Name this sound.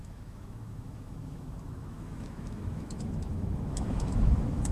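vehicle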